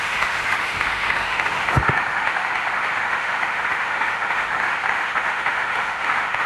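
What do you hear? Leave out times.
Audience applauding.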